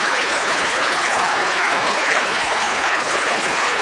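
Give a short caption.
A large crowd of students applauding steadily.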